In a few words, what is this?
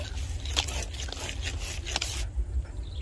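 rustling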